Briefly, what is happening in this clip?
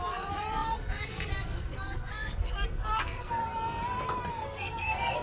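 Players' high voices chanting and shouting cheers across a softball field, several voices overlapping with some held, sung-out notes. A few sharp knocks stand out.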